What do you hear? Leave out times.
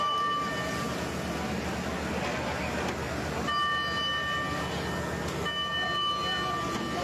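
A fire truck engine runs with a steady low hum under a constant noisy rush.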